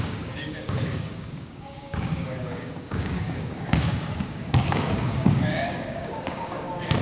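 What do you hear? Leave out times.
Basketballs bouncing on a hardwood gym floor: irregular thuds throughout, with no steady rhythm. Indistinct voices of players talking underneath.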